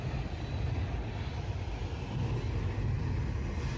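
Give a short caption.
A train rolling past on the track.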